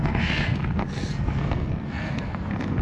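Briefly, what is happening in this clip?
Wind buffeting the microphone of a moving bicycle as a steady low rumble.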